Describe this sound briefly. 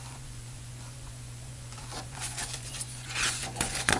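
Paper pages of a picture book rustling and crinkling as the book is handled and a page is turned.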